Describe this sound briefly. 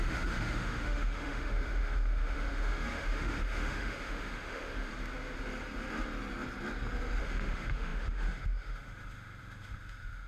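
Snowmobile engine running under way, its pitch sinking steadily as the sled slows.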